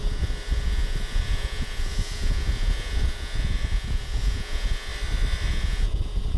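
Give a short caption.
Scotch-Brite wheel spinning on its motor with a steady hum, the shaper tool-head lock held against it to polish its hand-filed edges.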